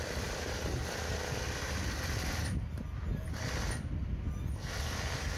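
Industrial sewing machine stitching fast during free-motion embroidery, in bursts: a run of about three seconds, then two short runs of under a second each after brief stops.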